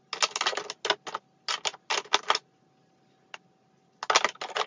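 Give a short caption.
Plastic makeup compacts and cases clicking and clattering as they are picked up, opened and set down while being rummaged through, in bursts of rapid clicks with short pauses between.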